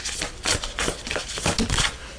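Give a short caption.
A tarot deck being shuffled in the hands.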